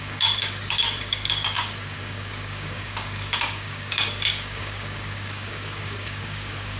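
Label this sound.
stirring spoon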